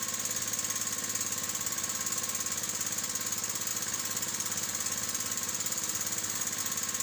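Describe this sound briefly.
Small engine on an outrigger fishing boat running steadily at constant speed.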